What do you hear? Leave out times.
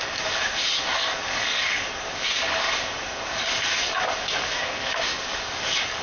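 Scrapes, rubbing and scattered sharp knocks from a chimney inspection camera being worked down a masonry flue.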